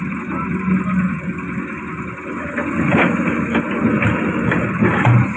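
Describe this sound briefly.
Daewoo Solar 130 wheeled excavator working: its diesel engine runs under hydraulic load while it dumps a bucket of soil into a tractor trolley and swings back to dig.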